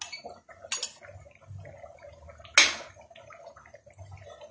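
A spoon stirring cornflour-and-water slurry in a glass bowl, with scattered light clicks of the spoon against the glass. The sharpest knock comes about three seconds in.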